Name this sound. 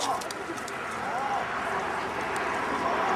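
children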